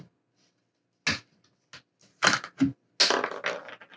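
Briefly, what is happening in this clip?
Several sharp knocks and clicks of kitchen containers being handled and set down on a counter.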